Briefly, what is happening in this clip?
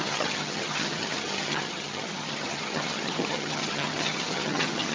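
Hailstorm: hail and heavy rain pelting the deck and yard in a steady downpour, with frequent sharp clicks of single hailstones striking.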